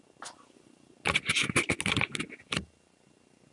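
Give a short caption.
Shrink-wrapped hockey card box being handled.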